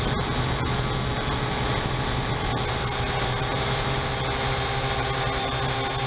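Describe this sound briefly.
Syma X8-C quadcopter's four motors and propellers running with a steady drone and whine, heard through the onboard keychain camera's microphone as the quad lifts off and climbs.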